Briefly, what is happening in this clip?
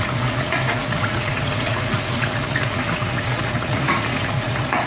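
Sweet potato slices frying in hot oil and brown sugar, a steady bubbling sizzle over a low hum, with a few short scrapes of a slotted spatula turning the slices.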